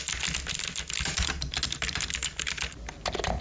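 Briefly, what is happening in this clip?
Rapid, continuous typing on computer keyboards.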